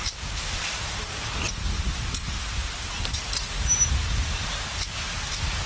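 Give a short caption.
Metal swing set squeaking again and again in short high squeaks as two swings go back and forth, over a low rumble of wind on the microphone.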